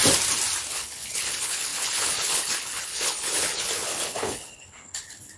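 Clear plastic bag crinkling and rustling as a small plastic skeleton model is pulled out of it, dying away about four and a half seconds in.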